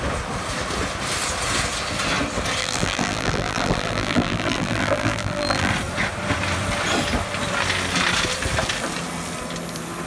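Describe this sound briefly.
Komatsu crawler excavator at work: its diesel engine runs steadily under load while the bucket scrapes through gravel, with stones clattering and several sharp knocks.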